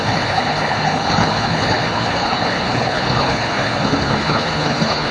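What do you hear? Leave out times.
A de Havilland Canada Otter floatplane's engine and propeller running steadily while it taxis away across the water on its floats.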